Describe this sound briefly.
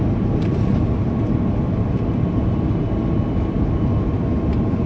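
Steady cabin noise of an Airbus A330-300 descending toward landing: its Rolls-Royce Trent 700 engines and the airflow make a constant low noise with a faint steady whine above it, and a few faint clicks.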